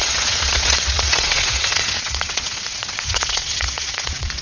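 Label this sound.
frying meat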